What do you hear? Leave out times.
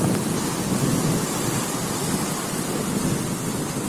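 Sea waves breaking and washing over shoreline rocks, with wind buffeting the microphone.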